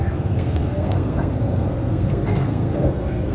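A steady low rumble under a large wok of frying oyster omelette, with a few faint clicks and scrapes of a metal spatula turning the pieces.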